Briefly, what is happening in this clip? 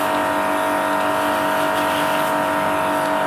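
Electric pressure washer running steadily, a constant motor whine over the hiss of the water jet spraying a bicycle frame.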